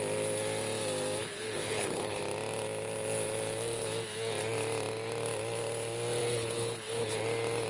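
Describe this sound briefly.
Backpack brush cutter's small engine running steadily at high speed, its pitch wavering slightly as the spinning blade cuts through dense, tough grass.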